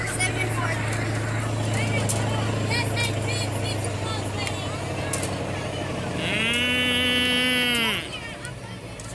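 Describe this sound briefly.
A motor vehicle's engine running with a steady hum.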